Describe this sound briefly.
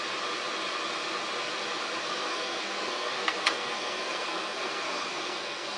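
Vent hood exhaust fan running steadily, a constant rush of air with a hum of several steady tones, pulling the etchant fumes out of the enclosure.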